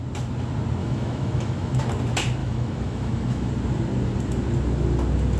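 Steady whirring background noise with a low hum that grows louder from about three and a half seconds in. Over it come a few sharp clicks, two of them about one and a half seconds in and a scatter of small ones near the end, as a computer mouse is used to switch windows and open a browser tab.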